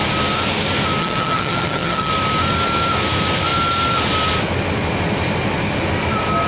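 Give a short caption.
Cummins ISL9 diesel engine of a 2011 NABI 40-foot transit bus running steadily, heard from inside the bus.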